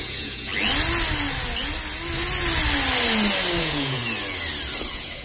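Parkside PBSD 900 A1 belt sander's electric motor running unloaded as a function check, with the drive belt off and the carbon brushes just refitted. It speeds up again about half a second in, then slows with a falling whine and stops near the end.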